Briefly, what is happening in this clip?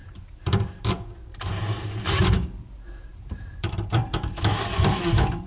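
Cordless impact driver run in three short bursts with a steady whine, driving the mounting screws of a garbage disposal's mounting ring up against the sink flange. Sharp clicks and knocks of handling come between the bursts.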